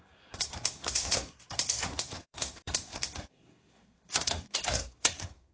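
Imperial Good Companion Model T manual typewriter being typed: the typebars clack against the ribbon and platen in an uneven run of keystrokes, with a pause of about a second midway.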